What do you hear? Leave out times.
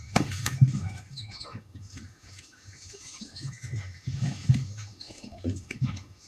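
Bare hands crumbling and patting dry powdery red dirt: soft crunches and repeated dull thuds.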